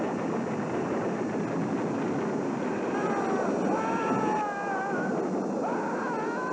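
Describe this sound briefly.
Old black-and-white film soundtrack.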